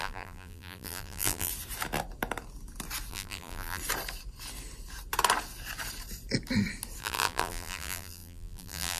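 Pages of a large hardcover picture book being opened and turned by hand: a string of soft paper rustles and scrapes, a few of them louder as a page is lifted and laid flat.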